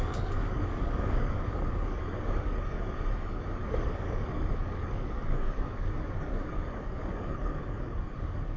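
Heavy wind rushing over the microphone, with the Honda CG-125's single-cylinder four-stroke engine running steadily at cruising speed beneath it.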